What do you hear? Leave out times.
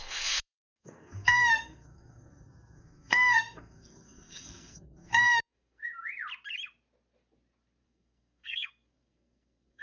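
A string of separate animal calls cut one after another.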